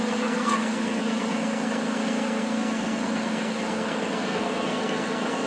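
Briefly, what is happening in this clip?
Kubota B2301 compact tractor's three-cylinder diesel engine idling steadily.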